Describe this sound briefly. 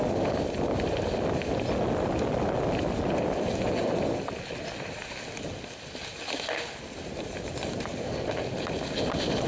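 Mountain bike ridden along a leaf-covered dirt singletrack: a steady rushing noise of tyres rolling over dry leaves and wind on the microphone, with frequent knocks and rattles from the bike over bumps.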